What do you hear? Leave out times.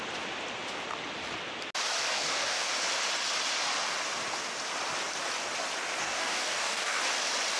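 Steady wash of sea surf, an even rushing noise.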